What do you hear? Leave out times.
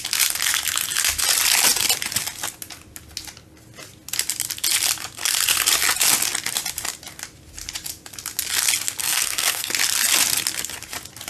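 Foil trading-card pack wrappers being torn open and crinkled by hand, in repeated bouts of crackling separated by short pauses.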